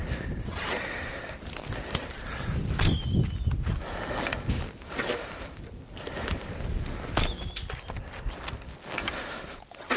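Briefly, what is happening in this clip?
English longbow (warbow) shot in rapid succession.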